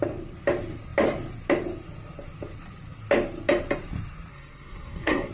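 Upside-down metal tawa clinking and knocking against the gas burner's pan support about eight times, at uneven intervals, as it is lifted and set back down over the flame to roast the roti stuck to it.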